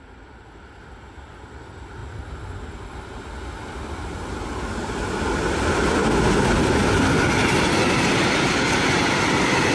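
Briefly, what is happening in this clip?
A train passing through a station without stopping.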